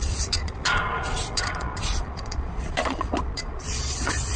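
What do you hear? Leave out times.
Aerosol spray-paint can hissing in many short bursts and a few longer sweeps as letters are sprayed.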